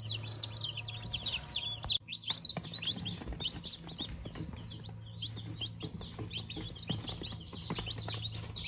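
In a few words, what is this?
chicken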